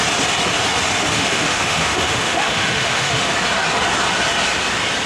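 Steam-hauled passenger train's coaches rolling past a platform: a steady rushing noise of wheels on rail and steam, easing slightly near the end.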